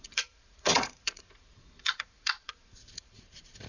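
Irregular light clicks and taps from hands handling plastic devices, the loudest about a second in and a small cluster a little after two seconds.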